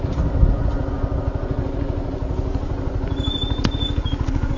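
Motorcycle engine running steadily with a low, even beat as the bike rides slowly up the road towards the listener.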